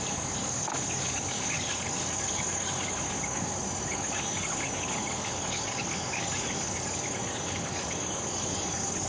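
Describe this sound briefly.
A steady, high-pitched insect drone runs on without a break, with a few faint, short bird calls scattered through it.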